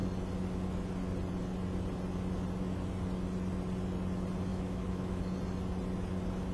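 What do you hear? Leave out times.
A steady low electrical hum that holds one pitch and does not change.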